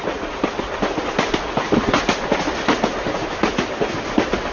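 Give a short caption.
Suburban electric train running on the rails, heard from inside the carriage.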